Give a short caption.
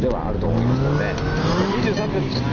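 Yamaha WR450F single-cylinder four-stroke dirt bike engine revving up and down again and again as the rider works the throttle through tight turns on a gymkhana course.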